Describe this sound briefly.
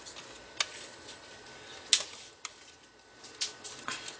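Scattered sharp plastic clicks and taps, about eight in all, as hands press around the laptop's plastic screen bezel, snapping it onto the lid.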